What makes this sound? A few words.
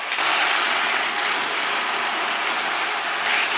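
frying sauce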